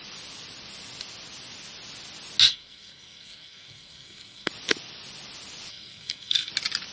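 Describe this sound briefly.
Scattered sharp clicks and taps over faint hiss.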